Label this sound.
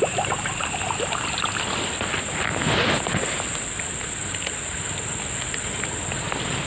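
insects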